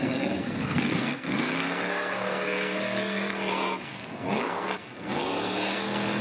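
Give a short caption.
A 4x4 race truck's engine revving hard. The pitch climbs, drops sharply and climbs again several times as the truck drives hard over the dirt track.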